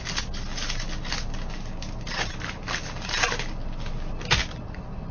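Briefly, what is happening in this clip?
Foil trading-card pack wrapper crinkling and tearing as it is opened and the cards are slid out, in irregular rustling bursts.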